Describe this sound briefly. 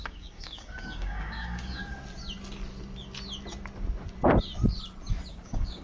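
Birds chirping steadily in many short, quick, high notes that slide downward, with a few longer, lower calls now and then.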